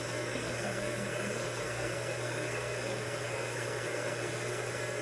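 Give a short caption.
A steady mechanical hum with a constant low tone under an even hiss, unchanging throughout, as from an equipment cooling fan or room ventilation.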